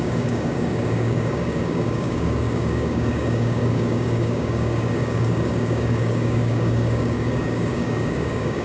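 Steady low hum with a hiss and thin steady tones: background noise from a fan or appliance. A faint click comes near the end.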